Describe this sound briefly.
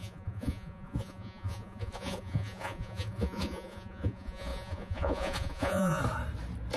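Shuffling and scraping of a man getting under a jacked-up van.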